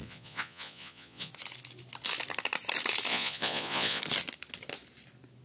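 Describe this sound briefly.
A small plastic packaging bag being torn open and crinkled by hand to get out a USB-C adapter.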